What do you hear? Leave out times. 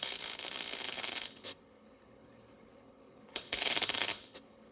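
MIG welder laying short welds on sheet-metal car body panels: an arc crackle in three bursts.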